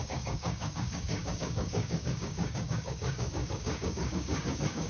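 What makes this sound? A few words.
engine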